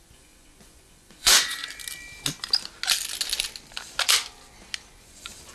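Healthways Top Score spring-piston BB pistol firing: a single sharp crack with a brief ring about one and a half seconds in. It is followed by small metallic clicks and rattling as the pistol is cocked again, ending in a loud sharp click a few seconds in.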